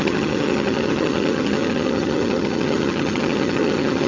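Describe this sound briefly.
Husqvarna two-stroke chainsaw engine starting on a pull and idling steadily.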